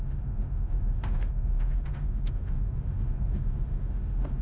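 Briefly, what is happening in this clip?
Car driving in heavy rain: a steady low rumble of engine and road noise.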